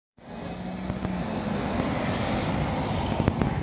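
Outdoor traffic: a motor vehicle passing, heard as a broad rushing sound that builds to its loudest about halfway through, with a few light clicks.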